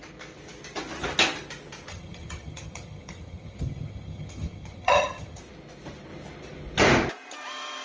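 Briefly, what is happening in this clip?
Microwave oven in use: knocks and clacks as its door is opened and a bowl of milk is set inside.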